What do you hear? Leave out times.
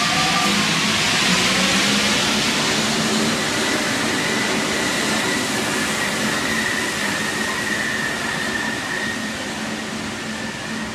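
Paris Métro MP 89 CC rubber-tyred train pulling out of the station, its traction motors whining and rising in pitch as it accelerates. The rolling noise fades as the train draws away into the tunnel.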